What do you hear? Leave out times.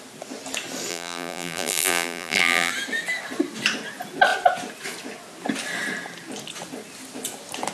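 A baby eating spaghetti with her hands.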